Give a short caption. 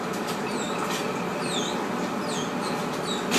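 Chocolate Australian labradoodle puppy whimpering in short, high squeaks that fall in pitch, several in two clusters, over a steady room hum.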